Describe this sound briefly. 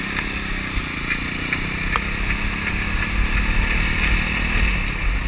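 Motorcycle engine running as the bike rides off.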